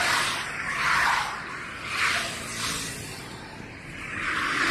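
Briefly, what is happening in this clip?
Road traffic passing close by, vehicles going by one after another in rising and falling whooshes of tyre and engine noise.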